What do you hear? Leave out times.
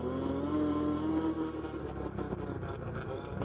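ATV engine running under throttle.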